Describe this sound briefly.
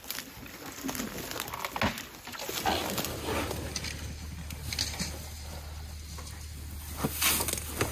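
African elephants chewing and stripping bark from a felled marula tree: irregular crunching, cracking and rustling of bark and wood.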